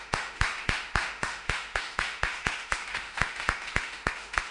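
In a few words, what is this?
clapping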